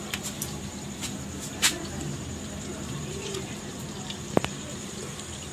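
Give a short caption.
A few sharp clicks and taps.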